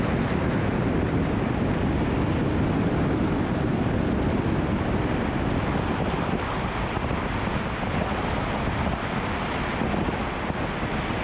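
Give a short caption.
Loud wind rush on the microphone of a camera mounted on the outside of a moving car, mixed with road noise.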